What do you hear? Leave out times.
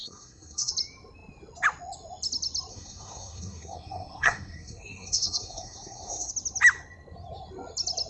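Grey francolins calling.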